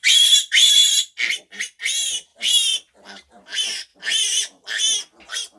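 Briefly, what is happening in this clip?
Piglet squealing in a rapid series of loud, shrill screams while held for an intramuscular injection in the neck.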